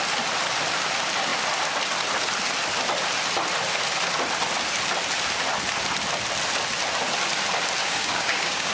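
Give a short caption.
Torrential downpour in a violent storm: a dense, steady hiss of rain pelting down without letup.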